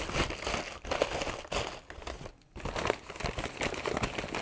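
Brown paper bag crinkling and rustling as it is handled and opened, with a short lull about two and a half seconds in.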